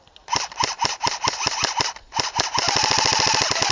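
Airsoft rifle firing: about half a second in, a string of single shots at irregular spacing, then after a brief pause a rapid full-auto burst with a steady mechanical whine under the shots.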